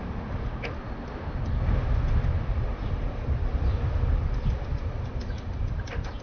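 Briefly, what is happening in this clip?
Wind rumbling on a GoPro's microphone while cycling along a city street, with tyre and road noise and scattered light clicks and rattles.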